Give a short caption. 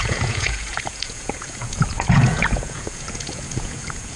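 Water swishing and sloshing as heard by an underwater camera while a diver swims, with irregular muffled knocks and bumps.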